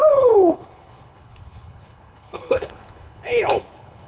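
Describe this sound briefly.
A man's short wordless vocal exclamations, startled by ants on the bike.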